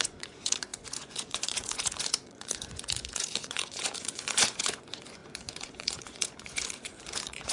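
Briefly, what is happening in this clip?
Heroclix foil booster pack being torn open and crinkled by hand.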